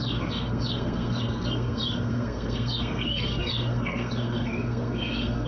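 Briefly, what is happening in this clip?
Small birds chirping steadily, a quick run of short chirps, over a faint low steady hum.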